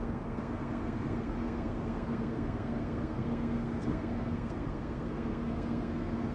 Frederiksplein 26, Amsterdam, The Netherlands
world listening day, WLD, sorry this is late, tram, track repair, Weteringschans, Stadhouderskade, big hum
20 July 2010, 13:18